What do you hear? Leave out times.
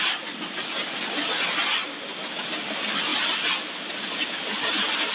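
Snack production line machinery running.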